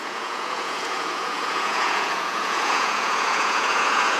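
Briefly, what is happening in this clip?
City street traffic noise.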